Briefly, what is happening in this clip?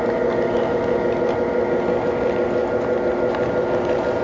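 MTH RailKing Aerotrain O-gauge model train running past at steady speed: a steady droning engine hum from its Proto-Sound 2 sound system over the rumble of its wheels and motor on the track.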